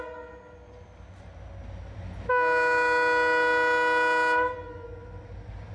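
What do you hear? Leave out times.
Diesel freight locomotive sounding its multi-tone horn in four blasts, short, long, short, long, as it approaches.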